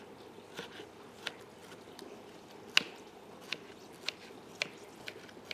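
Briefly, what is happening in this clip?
Scattered light clicks and clinks of objects being handled, over a steady low hum.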